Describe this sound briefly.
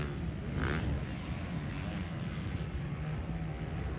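Several motocross dirt bikes racing on a track, engines revving up and down as riders work the throttle and gears over the jumps and turns, over a steady drone from the other bikes.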